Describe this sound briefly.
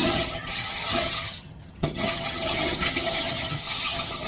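Hand-cranked rotary egg beater whirring, its metal beaters clattering against a ceramic mixing bowl.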